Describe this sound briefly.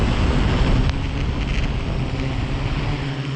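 Quadcopter's electric motors and propellers heard from the camera on board. A loud rushing noise comes first, a sharp click follows.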